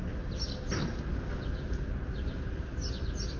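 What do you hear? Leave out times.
Small birds chirping over a low steady town hum.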